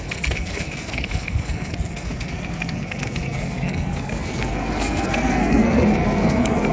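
Outdoor rush of wind and movement noise on the microphone, with scattered small clicks and rattles. A low engine-like rumble swells over the second half and is loudest near the end.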